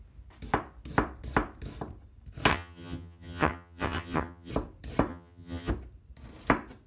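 Chef's knife slicing an onion on a plastic cutting board: a series of about fourteen sharp knocks as the blade strikes the board, two to three a second, starting about half a second in and stopping about six and a half seconds in.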